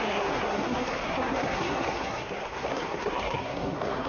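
Sea water washing steadily against a rocky shore, a continuous wash of small waves.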